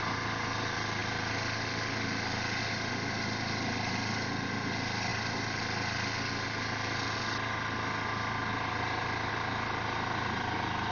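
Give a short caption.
2004 Carlton SP4012 stump grinder running at steady speed while its cutter wheel grinds into a stump. The grinding noise steps up and down a few times as the wheel works.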